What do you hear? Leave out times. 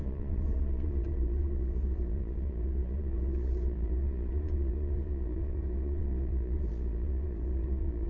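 Lada Niva's four-cylinder engine and drivetrain running steadily as the 4x4 drives over snow, a deep rumble with a humming tone that fades in and out several times. A few faint knocks and ticks come through along the way.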